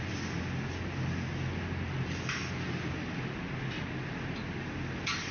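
Two sharp metallic clicks, about two and a half seconds apart, as a wire grid panel is hooked onto a slotted steel rack frame, over a steady low hum.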